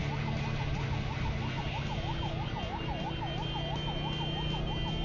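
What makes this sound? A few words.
siren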